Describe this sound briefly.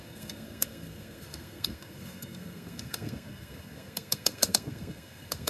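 Sharp metallic taps of a hammer driving a seal into the bore of a pump's aluminium seal housing. The taps come singly and in quick runs of two or three, with short pauses between, over a steady low rumble.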